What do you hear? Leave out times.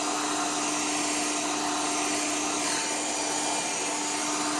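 Heat gun switched on.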